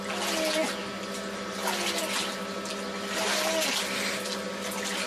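Water splashing and sloshing in a small hot tub as a baby is moved about in it, in three or four swells, over a steady low hum from the tub's pump. A few soft short vocal sounds come through.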